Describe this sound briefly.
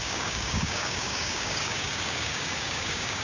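Tiered stone fountain splashing.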